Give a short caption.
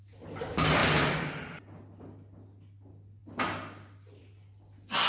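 Heavily loaded deadlift barbell with Eleiko plates being set down on the gym floor between reps: four heavy thuds, each with a short clanging decay.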